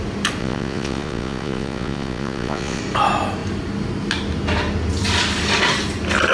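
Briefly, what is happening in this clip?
Slurping iced milk coffee through a straw.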